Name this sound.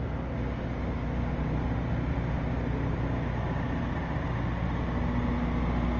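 car engine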